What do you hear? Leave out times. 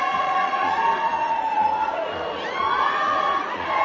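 A group of young voices chanting and calling together in long held cries that rise and fall, overlapping one another.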